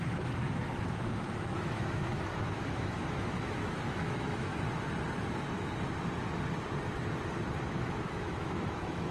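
Steady wind blowing across the microphone, a continuous rushing noise with a fluttering low rumble.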